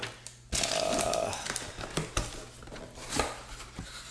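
Cardboard packaging being handled: the helmet box and its inner insert rustling, scraping and knocking, with a string of sharp taps. The loudest stretch is a scrape starting just under a second in.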